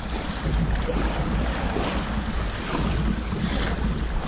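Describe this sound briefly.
Wind buffeting a GoPro's built-in microphone over the wash of sea waves and splashing from a kayak on the water.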